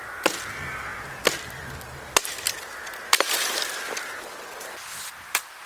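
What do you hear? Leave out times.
An axe chopping into the base of a thin sapling.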